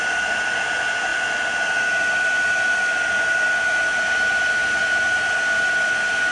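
Handheld craft heat gun running steadily: a constant rush of blown air with a steady high whine from its fan, used to dry fresh ink.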